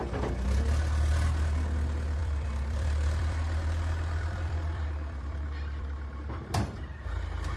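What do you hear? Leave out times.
Backhoe loader's diesel engine running steadily.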